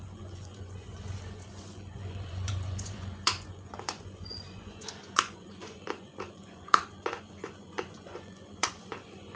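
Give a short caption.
Slate pencils being bitten off and crunched between the teeth.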